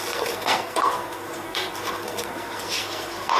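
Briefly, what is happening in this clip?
Spatula knocking and scraping against a bowl as diced apple is tipped into a glass blender jug: a few scattered clicks and knocks.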